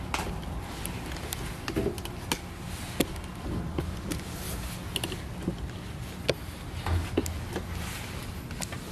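Footsteps and hand knocks on a steel ladder and stair as people climb down: scattered, irregular clanks and taps over a steady low hum.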